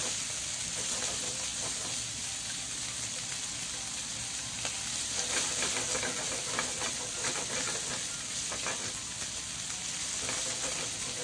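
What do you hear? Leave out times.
Bacon strips sizzling in hot olive oil in a frying pan, the sizzle starting as they go in and swelling a few times. Wooden chopsticks click now and then against the pan as the strips are spread and stirred.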